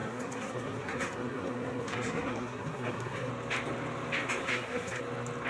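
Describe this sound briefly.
Basement washing machine running, a steady hum over an even hiss, with scattered light taps and clicks.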